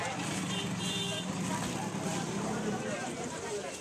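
Busy street hubbub: crowd voices over a steady motor-vehicle hum, with a short double horn beep about a second in.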